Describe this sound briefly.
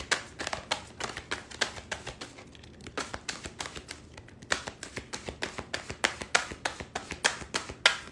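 A deck of cards being shuffled by hand.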